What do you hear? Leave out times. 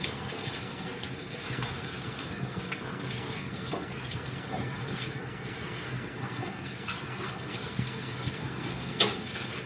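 Water from a garden hose spraying steadily and splashing onto a sheep's wet coat and the floor as it is washed.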